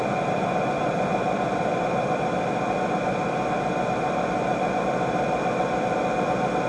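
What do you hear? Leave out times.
Airwindows Galactic2 reverb plugin with its Sustain set near full, its tail feeding back on itself into an endless drone of steady ringing tones that slowly swells louder.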